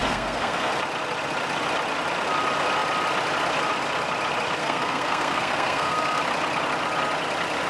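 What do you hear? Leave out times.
Heavy road vehicle running with a low rumble.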